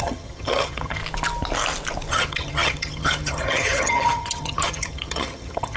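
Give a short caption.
Close-miked eating: a person biting and chewing a bowl of chicken-offal phở and noodles, many short wet chewing and mouth sounds in a quick irregular stream.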